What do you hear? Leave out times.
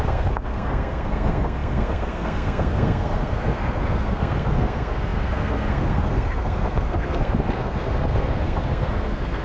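Wind buffeting the microphone, with a steady low rumble and no clear pitch.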